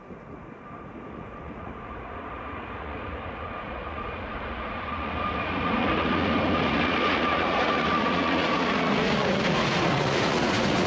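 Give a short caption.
Jet airliner's engines passing close.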